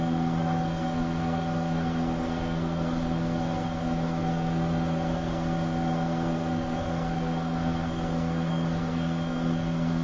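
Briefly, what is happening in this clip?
1957 Schlieren single-speed traction elevator car travelling in its shaft: a loud, steady hum with several held tones that does not change throughout.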